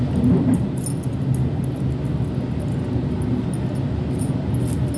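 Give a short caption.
Steady low rumble of a Sydney Trains Waratah electric train running along the track, heard inside the carriage.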